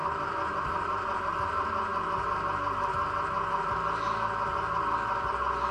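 Home stainless-steel screw oil press running under load as it crushes almonds: a steady motor hum and whine with a hissing, grinding noise, unchanging throughout.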